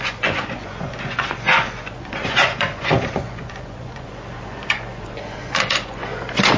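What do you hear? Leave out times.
Paper sheets rustling and crackling in short bursts as they are handled.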